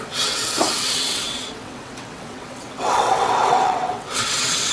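A person breathing hard through the mouth in three long, hissing breaths, the first about half a second in and the last two close together near the end. The breaths are a reaction to the burn of very spicy food.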